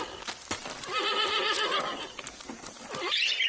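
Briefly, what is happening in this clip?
Horses whinnying in three short calls.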